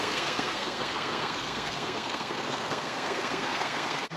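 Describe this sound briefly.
Steady rushing of a stream, a loud even hiss of running water.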